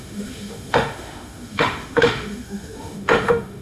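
Enamel roasting dish of oven-roasted potatoes clattering on a stone countertop: five sharp knocks, each with a brief ring.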